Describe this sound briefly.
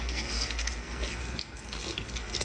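Close-miked chewing: a dense run of wet clicks and crunches from a mouth eating food, with a low steady hum underneath.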